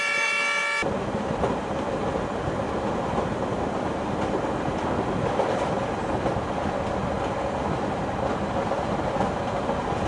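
Train horn sounding a steady note that cuts off about a second in, followed by the steady rumble and rattle of a passenger train running along the track, dropping somewhat in level near the end.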